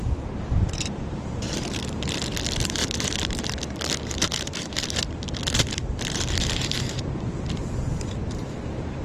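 A clear plastic packet crinkling as a pre-tied fishing rig is taken out of it: a run of crackly rustles from about one and a half to six and a half seconds in, over a steady low rumble of wind on the microphone.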